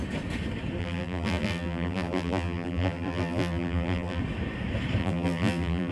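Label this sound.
train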